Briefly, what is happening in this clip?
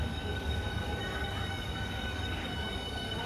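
Southeastern Class 395 electric train standing at a platform: a steady high whine of several tones over a low hum.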